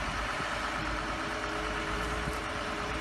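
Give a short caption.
An engine running steadily with a low rumble and a faint steady hum.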